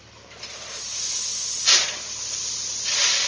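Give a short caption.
Diesel dump truck's engine running with a steady low hum while its body tips up to unload.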